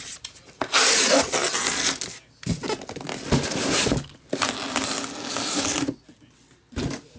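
Cardboard shipping case being pulled and slid off a stack of shrink-wrapped card boxes: three loud stretches of scraping, rubbing cardboard, with a short knock between them and another near the end.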